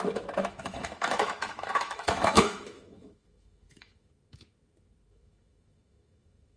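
Close clicking and crackling of small plastic slime containers and tools being handled, a dense run of clicks for about three seconds that is loudest near its end, then a couple of faint single clicks.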